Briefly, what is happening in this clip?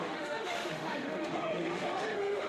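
Chatter of many overlapping voices in a crowded, echoing shop, with no single voice standing out.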